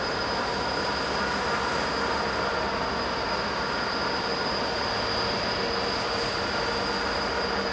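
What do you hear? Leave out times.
Steady, loud mechanical drone of the passing tug-barge's diesel engines, with several held machinery tones over a continuous roar.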